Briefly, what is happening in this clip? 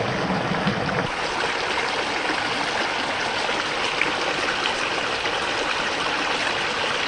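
Stream water flowing and trickling steadily.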